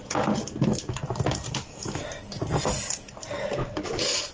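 Hard plastic clicks and knocks as a hand blender's motor unit is fitted onto its chopper bowl and the cord is handled, with a short rustle near the end; the blender motor is not running.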